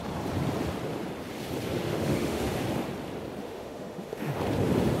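Ocean surf breaking on a beach, a steady wash that swells twice, loudest near the end.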